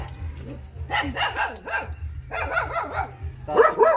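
Dogs barking and yipping in several short rounds, loudest near the end, over a steady low hum.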